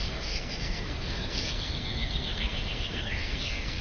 Dusk nature sounds Ambisonic Aformat
Ambisonic test recording made with a Sennheiser Ambeo mic into a Sound Devices MixPre 6 II. Mic position was 'endfire'. Not too much action but it gives a good idea of how a quiet ambience sounds in ambisonic. You will need the Sennheiser Ambeo plugin in order to convert this recording into B-format.